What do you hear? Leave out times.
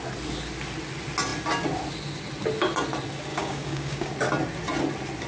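Raw banana slices sizzling in oil in a heavy pan, a steady hiss. Over it come irregular scrapes and clicks of a metal spoon against the pan as the slices are turned gently.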